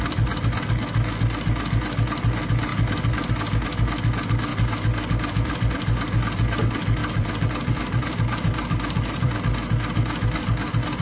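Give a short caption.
Juki TL18 QVP straight-stitch sewing machine running at a steady, rapid stitch, sewing bias binding through both layers of a quilted piece via a double-fold bias binder attachment.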